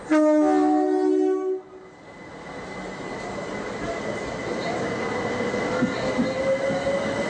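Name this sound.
electric train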